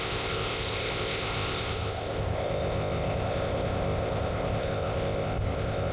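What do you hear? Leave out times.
Truck-mounted crane's engine running steadily with a strong low hum while hoisting a load.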